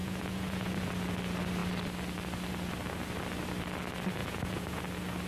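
Steady static hiss with scattered crackles and a low, even hum, with one sharper click about three-quarters of the way in.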